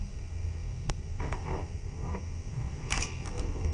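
Desk and chair handling noise picked up by a desk microphone: one sharp click about a second in, faint rustling, a low bump, then a few small clicks near the end, over a steady low hum.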